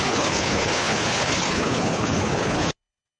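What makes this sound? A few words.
ocean waves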